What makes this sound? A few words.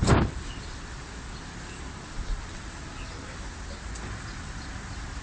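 thump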